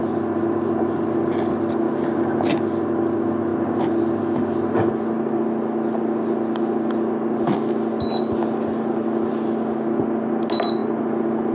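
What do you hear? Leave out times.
Steady electric hum of an induction cooktop heating a ceramic pot, with a spatula stirring and a few sharp clicks as it knocks against the pot.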